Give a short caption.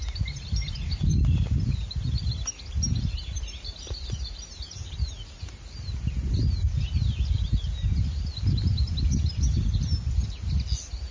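Many small songbirds chirping and singing at once, quick trilled notes overlapping without pause.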